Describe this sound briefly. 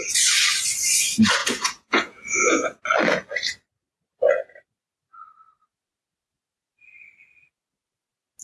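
A person exhaling and laughing breathily close to a microphone, heard through a video call.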